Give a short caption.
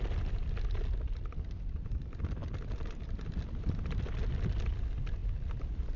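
Wind buffeting the microphone over the rumble and rattle of mountain-bike tyres rolling on a rough, stony track, with scattered knocks.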